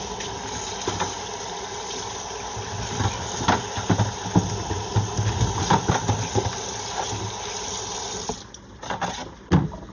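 Kitchen tap running into a stainless steel sink while gloved hands rub and rinse a pile of small hot peppers, with light knocks as the peppers bump against the sink. The water cuts off about eight and a half seconds in, leaving a few knocks.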